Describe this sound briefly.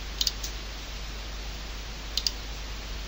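Computer mouse buttons clicking as points are picked in a CAD program.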